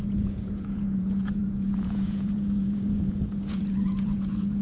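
Wind rumbling on the microphone over a steady low hum, with a few faint clicks about four seconds in.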